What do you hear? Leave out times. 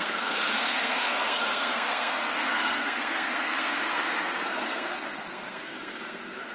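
Cessna Citation XLS business jet's twin turbofan engines whining loudly as it arrives to land. The sound holds steady and loud.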